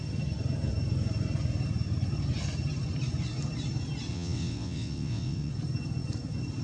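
Steady low rumble with a constant high-pitched whine over it, and a run of short high chirps from about two seconds in to near the end.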